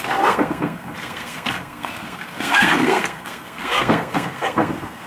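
Nylon avalanche backpack being handled: its outer pocket flap is folded shut, the fabric rustling and scraping in several short, uneven bursts.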